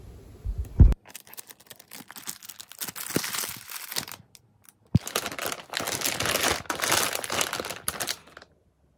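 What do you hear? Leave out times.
Plastic packaging crinkling and rustling in several spells as wrapped items are handled.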